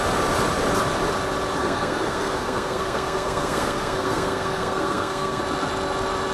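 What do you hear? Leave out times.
Electric motor and pusher propeller of an AXN Floater Jet foam RC plane running steadily in flight, heard from a camera on the plane's nose.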